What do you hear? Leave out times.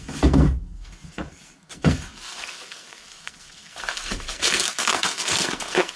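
Plastic packaging and bubble wrap crinkling and rustling as they are handled and unwrapped.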